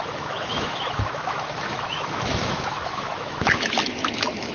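Steady outdoor background hiss, then from nearly three and a half seconds in, scattered small splashes and sloshes of water as hands dip into a flooded rice paddy to pick up apple snails.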